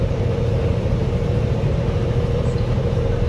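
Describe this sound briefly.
Steady drone of a semi-truck's diesel engine and road noise heard from inside the cab at highway speed, a constant low hum.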